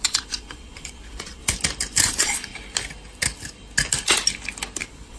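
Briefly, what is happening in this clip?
Dry bar soap being cut with a flat razor blade and broken by hand: irregular crisp cracks and crunches as brittle flakes and chunks split off, sometimes in quick clusters.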